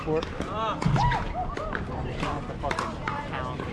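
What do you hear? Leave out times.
Pickleball paddles striking the plastic ball, many short sharp pops, some from this rally and others from neighbouring courts, over steady background chatter of voices.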